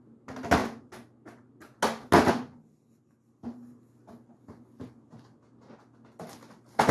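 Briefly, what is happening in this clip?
Foil birthday balloon being batted by the blades of a spinning ceiling fan: several crinkly slaps and rustles.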